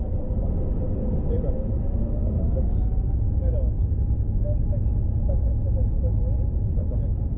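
Inside the cockpit of an Airbus A350 rolling on the runway for an automatic take-off: a loud, steady low rumble of the engines and the run along the runway, with faint voices over it.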